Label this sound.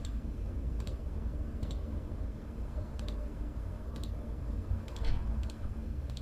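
computer mouse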